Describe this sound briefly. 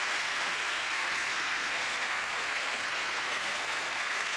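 Large audience applauding, a dense, steady clapping that keeps up evenly throughout.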